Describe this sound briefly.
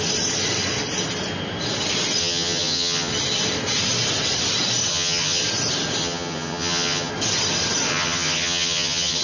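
KTM Komuter electric multiple unit running through the station.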